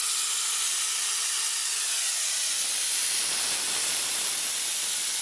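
Compressed-air vacuum brake bleeder running with a steady, loud hiss as it sucks suspension fluid out through the opened bleed nipple of a Citroen C5's rear suspension, depressurising the system.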